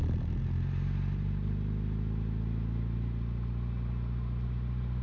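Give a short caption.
A 1991 Mazda Miata's 1.6-litre inline-four running through a Borla cat-back exhaust, heard at the tailpipe as the car drives.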